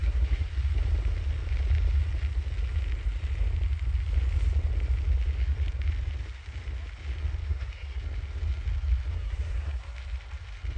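Wind buffeting the microphone of a rider on a moving bicycle: a heavy, fluttering low rumble with a fainter hiss of tyres and air above it, easing a little about six and a half seconds in.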